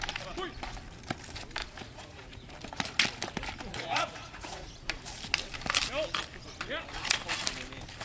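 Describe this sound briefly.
Street hockey play on asphalt: hockey sticks clacking sharply and often against the ball and the pavement, with players' indistinct shouts now and then.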